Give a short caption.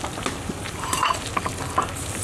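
Metal ladle stirring and scooping in a large metal pot of soup, clinking against the pot several times.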